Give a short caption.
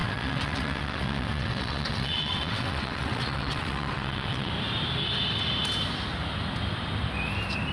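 Outdoor background noise: a steady low rumble, with a few short faint high chirps scattered through and a couple of sharp clicks.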